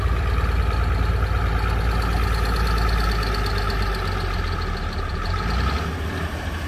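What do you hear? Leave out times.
Komatsu crawler bulldozer's diesel engine running steadily, working as the dozer pushes soil and mud.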